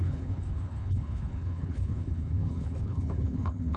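Steady low rumble of passing street traffic. Near the end come four sharp knocks in quick succession, a cleaver chopping roasted meat on a block.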